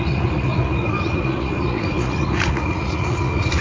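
Steady outdoor background noise: a low rumble with a thin steady whine and faint chirps over it. Two short clicks come about two and a half seconds in and again near the end.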